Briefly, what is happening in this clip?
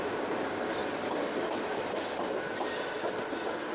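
InterCity 125 (HST) slowing into its terminus.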